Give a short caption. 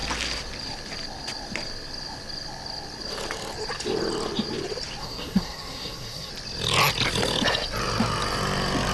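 Honey badger rummaging and crunching through rubbish in a bin, short rustles and clicks over a steady high chirring of crickets.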